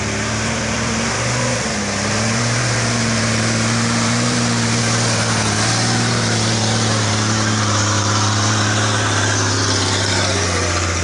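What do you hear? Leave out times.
Heavy truck diesel engine labouring under a load of logs, its pitch stepping up and down.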